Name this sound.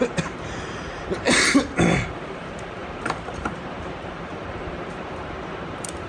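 cough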